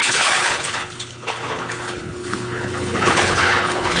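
Tomra T-53 reverse vending machine running, with a dense clattering noise from its intake and a steady hum that comes through as the noise eases about a second in.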